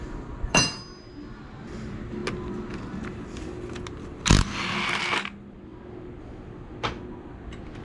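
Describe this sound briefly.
Metal parts and tools clinking and knocking during the teardown of a generator's engine, with one ringing metal clink.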